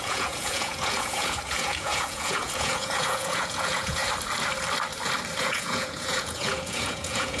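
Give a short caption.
Ghost Robotics Vision 60 quadruped robot walking through shallow water, its feet splashing in a busy, uneven patter.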